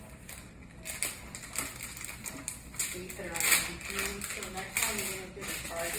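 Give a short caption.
Crinkling and clicking of a plastic medical supply package being handled and opened, in irregular short crackles.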